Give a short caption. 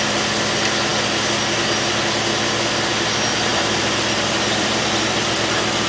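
Tractor engine running steadily as it tills a flooded rice paddy.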